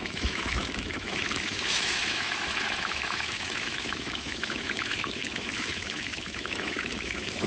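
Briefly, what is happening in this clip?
Hot oil deep-frying a thick slice of watermelon in a cast-iron cauldron: a continuous crackling sizzle.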